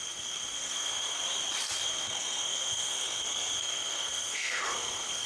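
Insects trilling steadily, one continuous high-pitched tone. A short noisy swish falling in pitch sounds a little before the five-second mark, with a fainter one about two seconds in.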